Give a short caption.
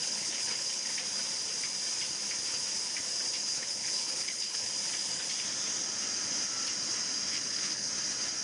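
A wood-cutting band saw and the old diesel engine that drives it, running steadily with a constant high hiss.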